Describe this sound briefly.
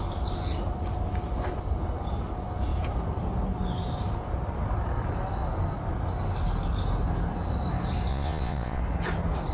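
Insects chirping in a fast, even pulse that keeps on throughout, with fainter fluttering chirps underneath and a low hum.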